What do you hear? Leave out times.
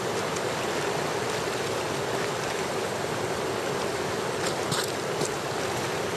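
Fast river rushing over shallow rapids: a steady wash of whitewater.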